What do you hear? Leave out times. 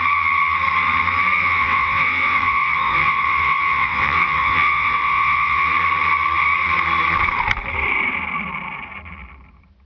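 Quadcopter's electric motors and propellers running with a steady, slightly wavering whine in flight.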